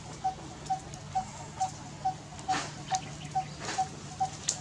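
A short mid-pitched note repeated evenly, a little over twice a second, over a steady low hum. A few brief sharp high chirps come in around the middle and near the end.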